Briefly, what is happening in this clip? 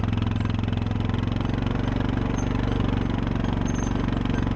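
ATV engine running under load as it tows three logs on a chain.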